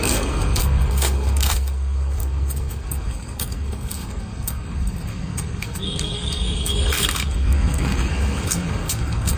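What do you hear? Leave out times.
Papads crackling and snapping as they are broken while eating by hand from a steel plate.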